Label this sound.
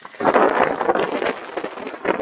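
skis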